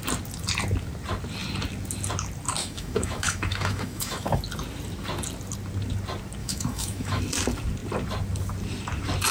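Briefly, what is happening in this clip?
A person eating baked chicken and rice: faint chewing with scattered sharp clicks and taps.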